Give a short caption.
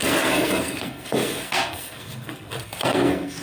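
Cardboard shipping box being cut and torn open: a series of sharp rips and scrapes of packing tape and cardboard flaps.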